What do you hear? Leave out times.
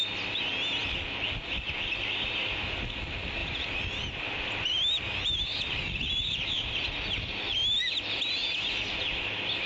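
Bird-of-prey chicks in the nest chirping steadily while being fed, typical of begging calls, with frequent short rising notes.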